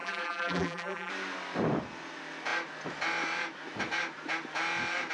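Onboard sound of a BMW 318iS rally car's four-cylinder engine running hard at speed, its pitch shifting with throttle and gear. About halfway in come a run of short, sharp cracks as the pace drops into the next corner.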